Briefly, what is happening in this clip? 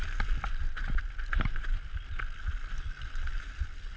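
Mountain bike riding fast down a rough dirt trail: a heavy rumble of wind on the microphone and tyres on the ground, with the bike rattling and knocking over bumps, roots and stones, and a steady high hum throughout.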